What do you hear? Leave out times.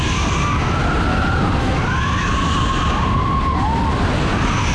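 Matterhorn fairground ride running at speed: riders screaming and whooping over a steady low rumble.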